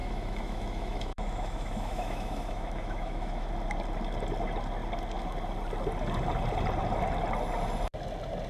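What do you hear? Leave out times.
Muffled underwater ambience picked up by a dive camera in its housing: a steady drone with a constant low hum.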